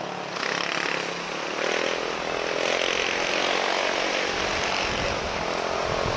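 Motorcycle engines running in dense traffic, a steady engine drone that grows slightly louder. In the last two seconds, wind buffets the helmet-mounted microphone as the bike picks up speed.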